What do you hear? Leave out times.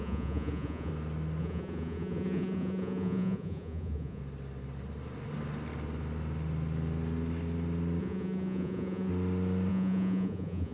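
A 1985 Mazda T3500 truck's small non-turbo engine, heard from inside the cab, accelerating through the gears.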